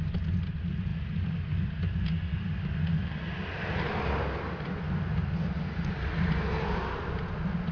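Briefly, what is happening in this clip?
Steady low wind rumble on the microphone of a road bike in motion.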